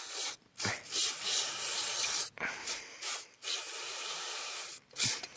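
Aerosol carburetor cleaner hissing out through a thin straw into the open carburetor of a KTM 85, in about five bursts with short breaks between them. The spray is flushing out a carburetor that keeps flooding.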